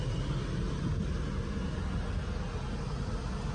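Steady low rumble with a light hiss inside a parked car's cabin, with no distinct events.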